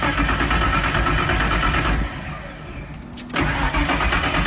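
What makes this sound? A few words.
engine starter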